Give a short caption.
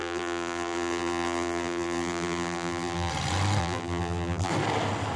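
Hot rod pulling tractor's V8 engine at high revs under full load, dragging a weight-transfer sled.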